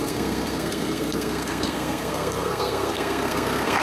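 Steady low engine hum, like a vehicle idling close by, with a steady hiss like running water over it and a few faint ticks.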